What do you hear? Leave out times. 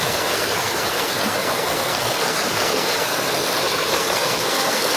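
Small rocky stream running over stones and spilling down a little cascade into a shallow pool: a steady rush and splash of water.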